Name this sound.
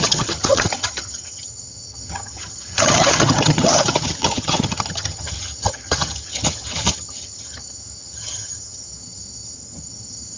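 dove wings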